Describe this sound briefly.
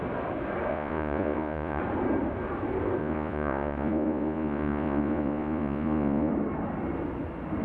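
Boeing 787-9 airliner's jet engines running with a steady, even noise at close range.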